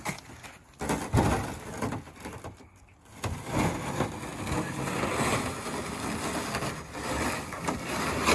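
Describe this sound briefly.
Crunching and scraping of a plastic kayak hull being dragged and pushed over snow and ice, mixed with footsteps in snow.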